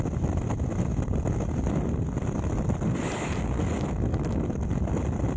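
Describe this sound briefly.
Freefall airstream rushing over a skydiver's camera microphone: loud, steady wind noise with a heavy low rumble.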